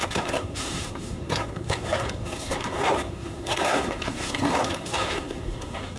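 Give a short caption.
Quick clicks, knocks and rustling of a plastic bento box and an insulated lunch bag being handled, packed and closed, sped up to double speed.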